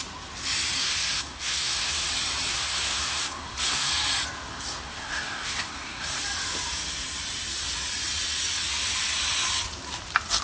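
Aerosol can of blue wound spray hissing as it is sprayed onto a wounded elephant's leg: several short bursts, then one longer burst of about three and a half seconds.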